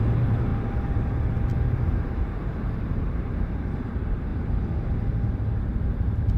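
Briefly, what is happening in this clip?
The Boeing 747-400's jet engines at taxi power.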